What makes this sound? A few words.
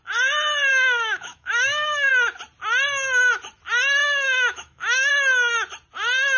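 baby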